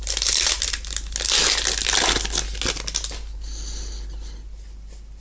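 Foil Magic: The Gathering booster pack wrapper being crinkled and torn open, a dense crackle lasting about three seconds, followed by a faint rustle as the cards are slid out.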